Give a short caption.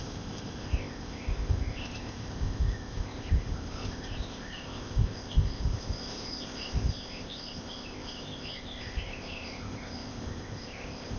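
Outdoor woodland ambience.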